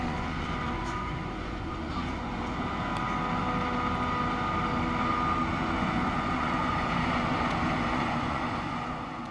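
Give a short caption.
Claas Jaguar 870 self-propelled forage harvester and a Fendt tractor running while chopping maize.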